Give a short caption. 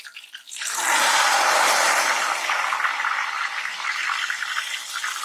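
Thin ghevar batter poured a spoonful at a time into hot refined oil in a steel pot. Each spoonful sets off a sudden loud surge of sizzling that eases into steady bubbling frying.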